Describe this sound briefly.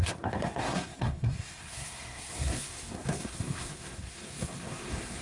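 Close-up handling noise at a phone's microphone: hands crunching snow and rubbing jacket fabric.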